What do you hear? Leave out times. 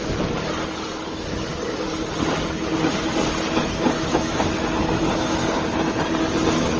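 Jetboat running on the river: a steady pitched hum from its Berkeley jet drive and engine over the rush of water and wind.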